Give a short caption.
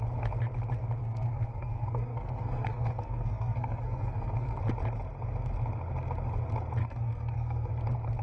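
Steady, loud low rumble of a bicycle ride picked up by a handlebar-mounted GoPro Hero 4: wind and road vibration as the bike rolls over a wet wooden boardwalk, with scattered light clicks and knocks.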